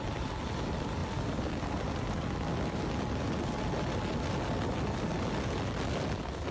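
Off-road vehicle's engine running steadily at speed, with wind rushing over the microphone.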